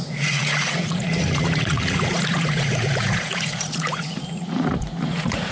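Spinning reel being cranked to retrieve a lure, a steady low whir with small ticks that stops about four seconds in. A sharp click follows about a second later.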